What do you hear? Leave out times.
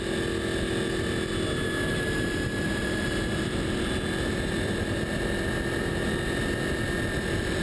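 Honda VFR800 motorcycle's V4 engine running hard at steady high revs under way, with wind and road noise.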